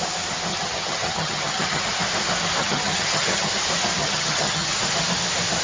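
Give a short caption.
Steam train hauled by C57 180, a two-cylinder Pacific steam locomotive: the coaches roll past close with wheels clattering over rail joints.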